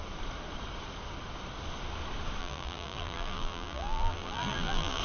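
Whitewater rushing around an inflatable raft, a steady loud hiss of churning river water over a low wind rumble on the microphone. A few brief rising-and-falling cries come near the end.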